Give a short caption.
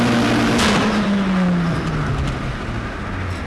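Turbocharged VW 1.8T four-cylinder with a GT30 turbo under full-throttle acceleration, heard from inside the cabin.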